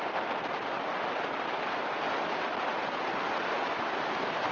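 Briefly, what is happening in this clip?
Steady rush of wind buffeting the microphone and water hissing past the hull of an aluminum motorboat running over choppy sea.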